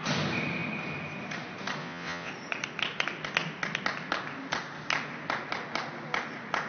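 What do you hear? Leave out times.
Rink crowd noise.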